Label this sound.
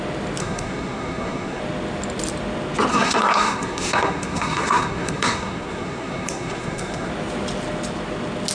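watch bracelet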